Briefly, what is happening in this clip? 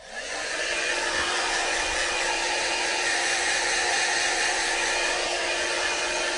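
Small handheld hair dryer switched on and blowing steadily, a rush of air over a constant motor hum that shifts as it is moved around the head.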